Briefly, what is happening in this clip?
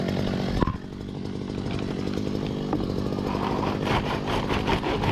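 Two-stroke chainsaw engine running steadily.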